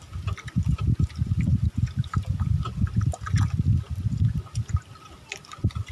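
Water lapping and slapping against the hull of a small wooden outrigger boat, in irregular low thuds with faint small splashes and clicks.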